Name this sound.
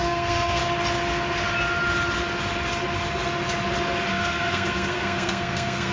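diesel locomotive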